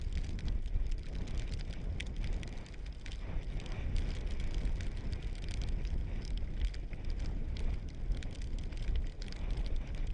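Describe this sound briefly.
Dog scooter rolling fast over a rough dirt trail: a steady low rumble from the tyres with frequent small rattles and clicks, and wind buffeting the microphone.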